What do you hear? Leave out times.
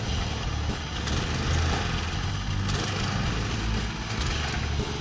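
Small engine of a home-built personal tracked vehicle running steadily while the vehicle crawls forward on its rubber tracks.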